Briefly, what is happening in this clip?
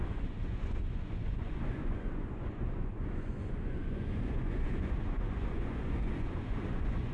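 Wind rushing over the microphone of a camera on a tandem paraglider in flight: a loud, steady buffeting that swells and eases, heaviest in the low end.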